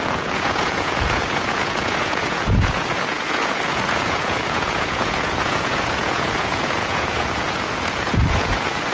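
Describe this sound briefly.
Heavy rain falling steadily, a dense, even hiss of rain on the ground and surfaces. A few short low thumps break through.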